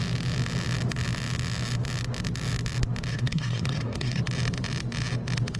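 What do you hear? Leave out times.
Wire-feed (MIG) welding arc on the steel trailer jack beam, a steady hiss with a low hum as a bead is laid along a reinforcing gusset.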